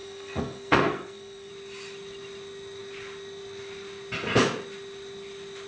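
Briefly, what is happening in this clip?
A steady hum, with a few short knocks scattered through it.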